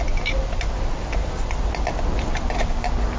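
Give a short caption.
Light, irregular clicks and taps of a small metal carburettor body and its parts being handled and fitted together by hand, over a steady low hum.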